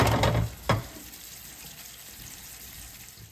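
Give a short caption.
Hot water pouring from a steel pot of hard-boiled eggs into a colander in a kitchen sink, with a few knocks of the pot.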